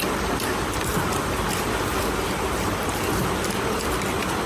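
Steady background roar of noise with a low rumble, with faint scattered clicks over it.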